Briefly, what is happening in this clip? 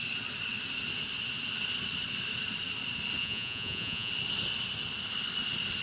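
F-15E Strike Eagle jet engines whining at taxi power: a steady high-pitched whine over a hiss.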